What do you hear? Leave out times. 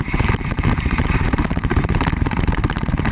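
Off-road vehicle driving over rough dry dirt: a loud, continuous rumble of engine and ground noise with constant jolts and knocks from the bumpy track.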